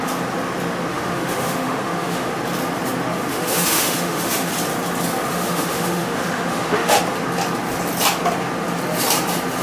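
Inside a railway passenger coach as it starts rolling slowly: a steady hum of the coach's air-conditioning and equipment. A short hiss comes about three seconds in, followed by a few scattered clicks and knocks from the coach.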